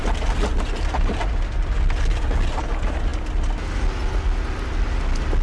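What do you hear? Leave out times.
Volkswagen Vanagon jolting along a rough dirt mountain track.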